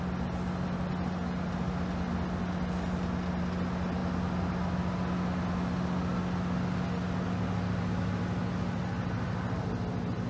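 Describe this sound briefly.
GO Transit MP40PH-3C diesel locomotive's engine running as the train moves off slowly, a steady low drone.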